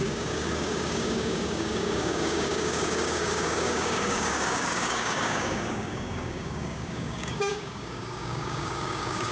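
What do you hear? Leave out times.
Vintage cars passing one after another, led by Volkswagen Beetles with their air-cooled flat-four engines running by. Later a single sharp click.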